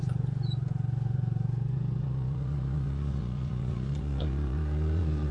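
Motorcycle engine running steadily as the bike is ridden along a dirt track, its note dropping lower about four seconds in.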